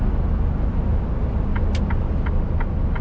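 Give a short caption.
Mercedes-Benz Actros truck under way, its engine running with a steady low drone.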